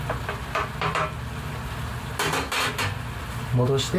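Cookware clinking as pieces of chicken breast are put back into a frying pan of simmering nikujaga: a run of light clicks in the first second or so, then a louder cluster of clatters past the middle.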